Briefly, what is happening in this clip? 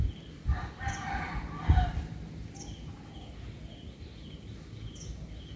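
Outdoor ambience. Small birds or insects repeat short paired chirps.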